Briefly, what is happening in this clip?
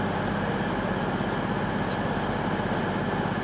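CrossCountry Voyager diesel multiple unit standing at a platform with its underfloor diesel engines idling in a steady hum.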